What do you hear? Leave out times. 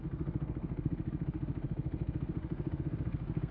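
Husqvarna Svartpilen 401's single-cylinder engine, fitted with an SC-Project aftermarket exhaust, idling steadily.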